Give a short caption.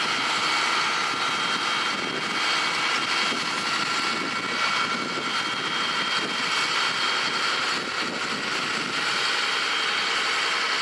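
John Deere tractor engine running steadily under load while pulling a drag-hose slurry injector.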